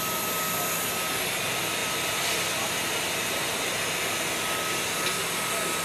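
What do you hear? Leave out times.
Briquette-fired steam boiler plant running: a steady whooshing machine noise of the boiler's air blower and furnace, with a thin steady whine in it.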